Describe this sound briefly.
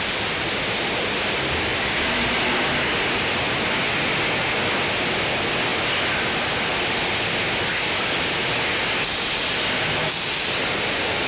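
Loud, steady, harsh noise of a steel tube mill running.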